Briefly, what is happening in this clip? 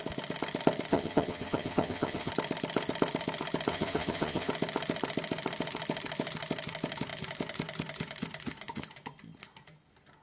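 Maier single-cylinder butane model gas engine running, with a rapid, even sharp clicking from its piezo-crystal spark ignition firing each cycle.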